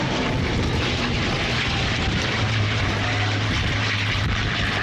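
North American P-51D Mustang's Packard Merlin V-12 engine and propeller running loud and steady as the fighter flies a low pass. A deep hum in the engine note strengthens about halfway through.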